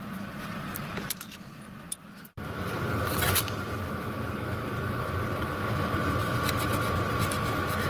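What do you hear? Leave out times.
Light metallic scraping and scattered clicks as a thin pointed tool is worked into the body of a small three-jaw lathe chuck with its jaws out, over a steady hum with a faint whine.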